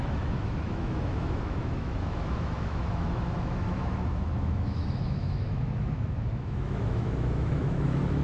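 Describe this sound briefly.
Ride noise on a moving motorcycle in city traffic: a steady low rumble of wind on the microphone, mixed with the motorcycle's engine and passing traffic.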